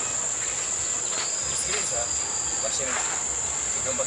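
Steady high-pitched chorus of crickets, with faint voices underneath.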